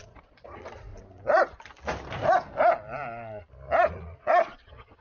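Dog barking repeatedly, about seven short barks over a few seconds, with a brief wavering whine partway through.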